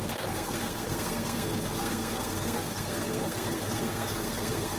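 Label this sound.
truck engine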